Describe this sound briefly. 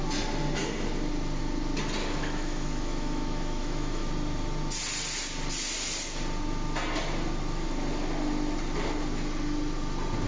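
Hidroteknik HTME 100 injection die-casting machine running with a steady hum.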